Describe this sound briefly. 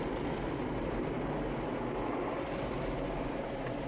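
Automatic car wash heard from inside the car: water spray and rotating brushes beating against the windows and body make a loud, steady wash of noise.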